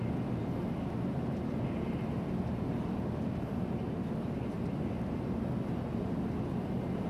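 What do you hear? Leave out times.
Steady running rumble of a 300 series Shinkansen at high speed, heard inside the passenger cabin: wheels on rail and air rushing past the car body, deep and unchanging.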